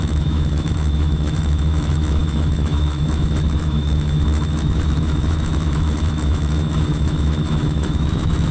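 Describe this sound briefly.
Quadcopter's electric motors and propellers running steadily, heard from the camera on board: a constant hum with a thin high whine that rises briefly in pitch a few times.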